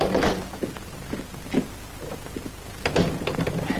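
A room door being opened and a man's footsteps coming in: a handful of sharp clicks and knocks, the loudest about three seconds in, over the steady low hum of an early sound-film track.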